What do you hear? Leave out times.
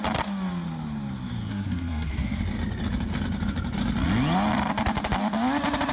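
Acura Integra drag car's four-cylinder engine revving for a burnout on drag slicks: it revs up and falls back.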